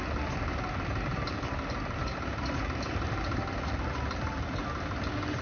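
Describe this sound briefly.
Diesel engine of a site pump set running steadily at one speed.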